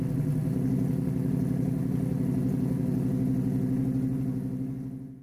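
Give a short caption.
A 1970 Ford Mustang's 302 cubic-inch V8, with a Holley four-barrel carburettor, running at low revs as the car rolls slowly past, a steady deep engine note.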